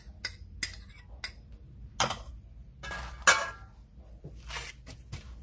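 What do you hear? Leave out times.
A metal spoon clinking against a small ceramic bowl and a stainless-steel mixing bowl while scallion oil is spooned out.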